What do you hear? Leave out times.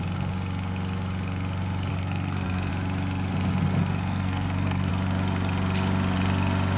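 Small engine of a walk-behind self-propelled lawn mower running steadily at an even speed while it pushes snow with a plow blade attached.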